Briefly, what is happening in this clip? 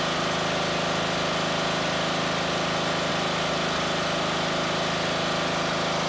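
Craftsman riding mower's Briggs & Stratton 17.5 HP OHV engine running steadily at an even speed.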